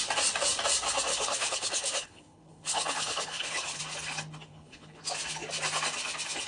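A handheld spray bottle misting water onto wet curly hair, in three bursts of rapid sprays about two seconds each with short pauses between.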